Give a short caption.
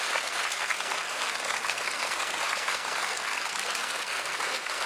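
Theatre audience applauding steadily for a curtain call.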